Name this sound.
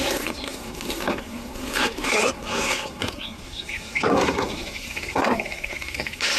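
saw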